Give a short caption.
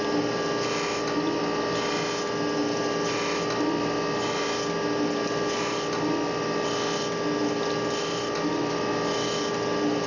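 Surface grinder running, its wheel grinding a hardened tool-steel cam follower under a flood of coolant.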